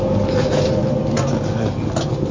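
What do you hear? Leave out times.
Steady hum of a passenger train carriage's onboard systems, with scattered light clicks and knocks.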